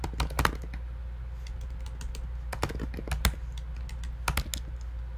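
Typing on a computer keyboard: irregular runs of key clicks, with a short pause near the middle of the burst of typing. A steady low hum sits underneath.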